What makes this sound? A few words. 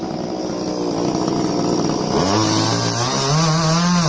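chainsaw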